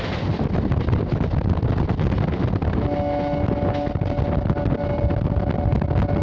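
Electric suburban local train running at speed, heard from an open doorway: steady wind rush on the microphone over the rumble of wheels on the rails. About halfway through, a steady pitched tone of several notes together joins in and holds nearly to the end.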